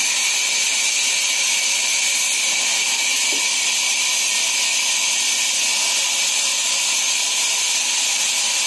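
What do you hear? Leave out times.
Sawmill band saw running with a steady, high-pitched whine.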